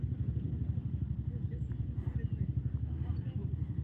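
An engine idling steadily with a low, fast throb, most likely the parked pickup truck's. Faint voices can be heard behind it.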